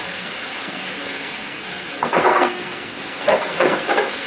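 Cabbage frying in a pan with a steady sizzle. It is broken twice by short bursts of metal clatter, like a utensil stirring and knocking against the pan.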